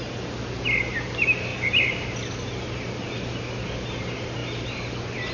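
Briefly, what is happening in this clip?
A metal spoon clicking and scraping against thin plastic cups a few times.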